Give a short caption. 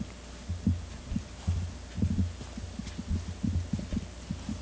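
A cat digging at a padded fabric cat bed with its front paws.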